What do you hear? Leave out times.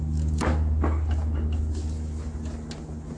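Pliers and hands working at hoses and hose clamps in a car's engine bay: scattered clicks and handling noises.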